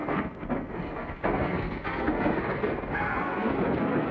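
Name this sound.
stagecoach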